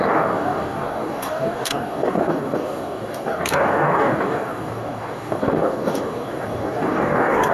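New Year fireworks display heard from a distance: overlapping booms blur into a continuous rolling rumble that swells every second or two. Several sharp cracks sound over the top.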